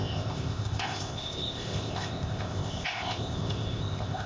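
Metal spatula scraping and tapping on a large flat tawa griddle as noodles are stir-fried, with two sharp knocks about a second in and about three seconds in, over a light sizzle. A steady low rumble runs underneath.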